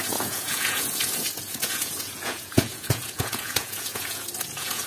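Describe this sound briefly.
A thin stream of water splashing onto a soaked plush toy and wet stone floor, with hands pressing and scrubbing the soapy fabric.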